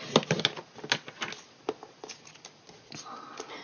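Paper trimmer's scoring blade being slid down its rail over cardstock, a scattered run of small clicks and light scrapes. The light grey blade scores a crease rather than cutting.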